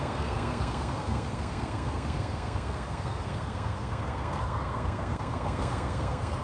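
Wind buffeting a phone's microphone outdoors: a steady, fluttering low rumble with a fainter hiss above it.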